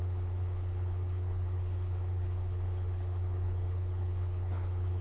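Steady low-pitched hum, unchanging throughout, with two faint higher steady tones above it.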